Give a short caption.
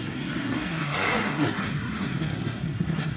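Motocross bike engine revving up and dropping back again and again as it accelerates, shifts and slows around a dirt track.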